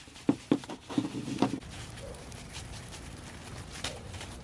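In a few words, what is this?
plastic wrap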